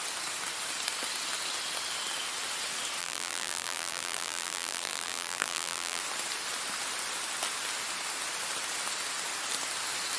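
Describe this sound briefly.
Steady rain, an even hiss with scattered faint drop ticks.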